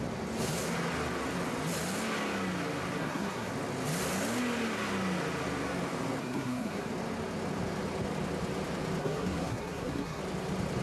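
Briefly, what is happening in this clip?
1999 Chevy Silverado 1500's engine running through its stock exhaust, with catalytic converters and factory muffler, so the note is quiet.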